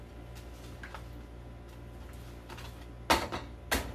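A metal spoon clinks sharply against a cooking pot or bowl, with a faint tap about a second in and two loud clinks near the end, over a steady low hum.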